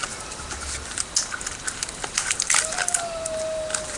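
Plastic craft packaging and trims handled on a tabletop: a few sharp clicks and crinkles, the loudest about one and a half seconds in and a cluster later on. A faint whine slides slowly downward near the end.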